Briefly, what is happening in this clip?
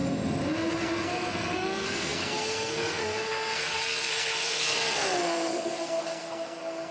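Toyota 2JZ straight-six drag car with an automatic transmission on a quarter-mile pass. The engine is held and revved on the line.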